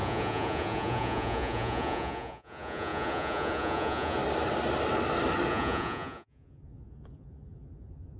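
Hand-held hair dryer blowing on wet hair with a steady rushing noise. It cuts out for a moment about two seconds in, runs again, then stops about six seconds in.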